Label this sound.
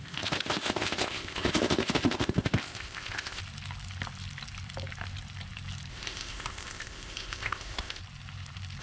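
frying food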